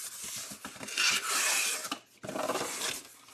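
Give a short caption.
Cardboard shipping box being opened by hand: tape cut and pulled, flaps folded back, and cardboard scraping and rustling as an inner box is slid out, with scattered sharp knocks and clicks.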